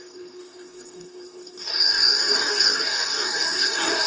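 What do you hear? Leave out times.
Small homemade CNC lathe turning a metal workpiece.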